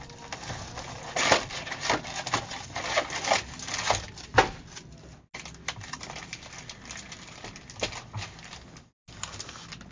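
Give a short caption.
Trading card packs being opened and the cards handled: plastic wrappers crinkling and tearing, with irregular clicks and rustles of cards.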